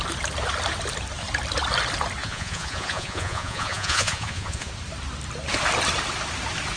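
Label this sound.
wading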